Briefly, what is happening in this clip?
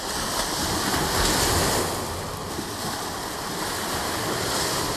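Ocean surf breaking on a sandy beach.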